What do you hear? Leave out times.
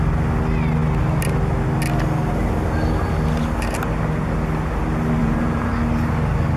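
A formation of Airbus AS350 B3 Ecureuil helicopters flying toward the listener, their single-turbine engines and rotors making a steady low drone.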